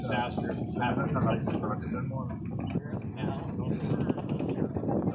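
People talking over the steady low rumble of a car driving on beach sand.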